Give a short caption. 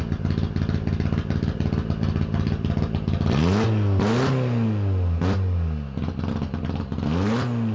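Small hatchback rally car engines revved at a stage start.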